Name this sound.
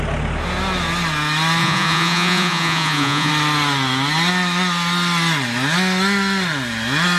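chainsaw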